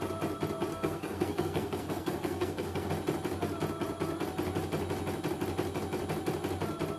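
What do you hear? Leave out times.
CNY computerized embroidery machine stitching a design: a rapid, steady run of needle strokes.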